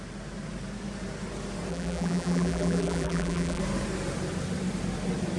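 A low, steady motor hum that grows louder and peaks about one and a half to two and a half seconds in, then stays fairly loud.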